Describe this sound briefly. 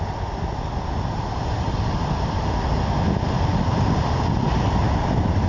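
A BMW M2 Competition driving on wet tarmac: a steady rush of tyre noise and wind buffeting the microphone.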